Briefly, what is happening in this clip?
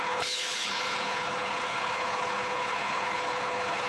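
Electric motor-driven machine running with a steady hum and whine of several constant tones.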